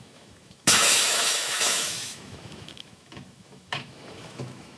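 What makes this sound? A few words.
compressed air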